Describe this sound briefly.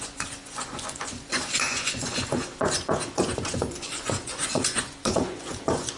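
A metal fork stirring and mashing a soft egg-yolk and cheese dough on a ceramic plate, scraping and clicking against the plate.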